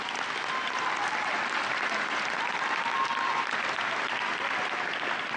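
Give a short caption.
Audience applauding, faint and distant.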